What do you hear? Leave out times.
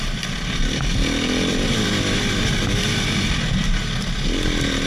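Dirt bike engine running under load, its revs rising and falling again and again while riding, with occasional knocks and rattles from rough ground.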